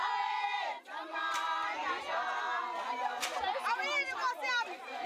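Group of women singing in chorus, with shouted calls and a high wavering cry about three and a half to four and a half seconds in.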